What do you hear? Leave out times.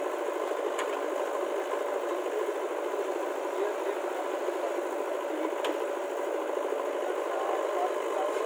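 Heavy diesel engine running steadily at an even speed, with a few faint clicks over it.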